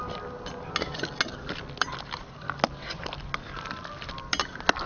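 Metal ladle stirring chunks of potato, carrot and chicken feet in thick curry in a stainless steel pot, with irregular clinks and knocks of metal on the pot's side.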